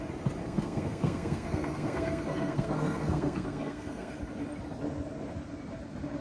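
Vintage wooden open-platform subway cars rolling past, wheels clacking over the rail joints over a steady rumble and hum. The sound fades from about four and a half seconds in as the last car moves away.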